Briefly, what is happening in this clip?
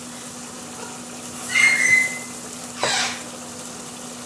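Beef and tomato masala sizzling as it is bhuna-fried in a nonstick pan.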